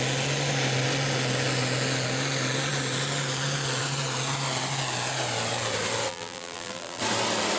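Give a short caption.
International Harvester 1066 hot farm pulling tractor's turbocharged diesel engine running flat out under load as it drags the weight-transfer sled down the track, loud and steady throughout.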